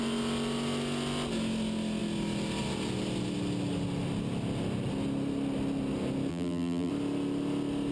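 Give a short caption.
Dare Stock race car's engine at racing speed, heard from inside the cabin.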